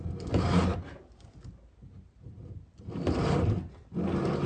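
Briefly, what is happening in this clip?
Teeth of a handsaw held against a wooden billet turning on a foot-powered rope-drive lathe, rasping the wood.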